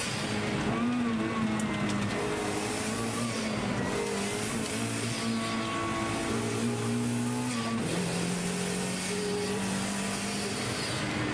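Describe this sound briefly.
Turbocharged Toyota MR2 AW11 engine at full throttle on a hill-climb run, heard from inside the cabin; the note climbs steadily and drops sharply at each gear change, several times over.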